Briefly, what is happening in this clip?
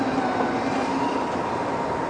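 CrossCountry Class 170 Turbostar diesel multiple unit running away along the track: a steady engine and wheel-on-rail rumble, with a faint whine held at one pitch through most of it.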